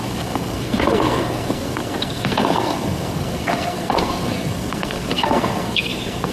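A tennis rally: sharp pops of the ball struck back and forth by rackets, about every second and a half.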